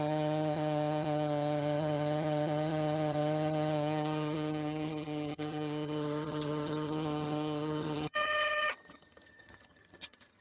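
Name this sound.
hum and clicks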